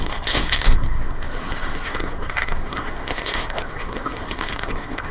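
Foil wrapper of a hockey card pack being torn open and crinkled in the hands: irregular crackling rips, sharpest at the start and about a second in, then smaller crinkles as the wrapper is peeled apart.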